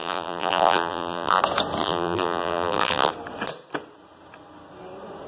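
Hands handling the plastic parts of an Instant Solo coffee maker: a run of sharp clicks and light knocks, the loudest two near two and a half and three and a half seconds in, followed by a brief hush.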